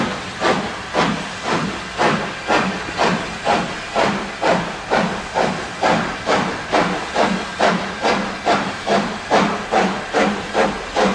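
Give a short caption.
USATC S160 2-8-0 steam locomotive working a passenger train, its chimney exhaust beating in a steady rhythm over the hiss of steam. The beats grow louder and quicker as it gathers speed.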